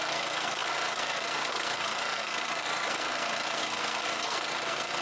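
Small engine of a YardMax hydraulic log splitter running steadily.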